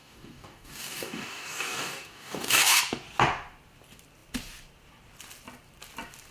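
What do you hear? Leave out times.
Plastic cling wrap crinkling and rustling in irregular bursts as chocolate tart dough is handled and rolled out under it with a marble rolling pin. A few sharp knocks stand out.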